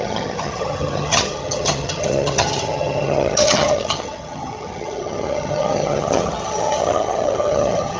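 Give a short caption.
Cat 226D skid steer loader's diesel engine running steadily as it works, broken by several sharp metallic clanks.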